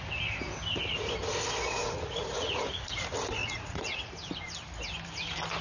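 Small metal clicks and taps as a bolt is fitted by hand into a Craftsman tiller beside its drive belt, with one sharp click about three and a half seconds in. Birds chirp in the background.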